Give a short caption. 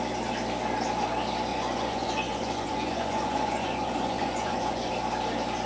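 Aquarium water running steadily: an even trickling, bubbling rush with small scattered pops, from the tank's filter or aeration.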